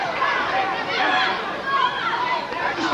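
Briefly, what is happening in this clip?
Boxing arena crowd shouting and chattering at ringside during the fight, many voices overlapping.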